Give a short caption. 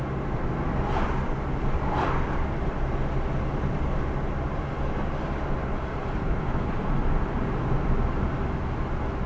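A car driving along a road, with steady engine and tyre noise.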